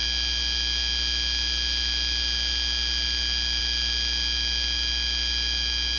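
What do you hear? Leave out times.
Steady electrical hum and hiss with a few constant high-pitched whining tones, unchanging and with no events: the bare noise floor of a transferred silent home movie, with no parade sound on it.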